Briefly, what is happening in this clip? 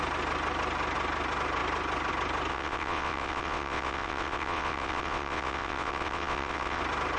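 Tractor engine running steadily with a knocking chug, laid over a toy tractor driving.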